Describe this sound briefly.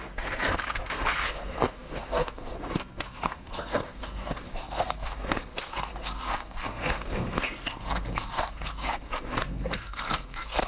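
Close-miked crunching and biting of mouthfuls of freezer-frost ice, mixed with a metal spoon scraping and scooping shaved ice in a metal bowl. The crisp crackling crunches run on densely and without pause.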